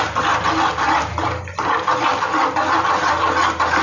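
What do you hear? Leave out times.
Flat spatula stirring and scraping semolina through boiling water in a steel pot, rapid repeated rasping strokes. The semolina is stirred without pause as it is poured in, to keep it from forming lumps.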